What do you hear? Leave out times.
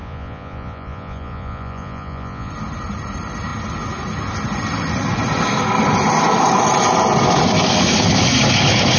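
Locomotive-hauled passenger train approaching and passing close by.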